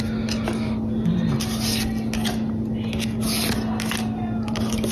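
Stiff board-game cards being flipped and slid over one another in the hand: scattered soft clicks and rustles over a low steady hum.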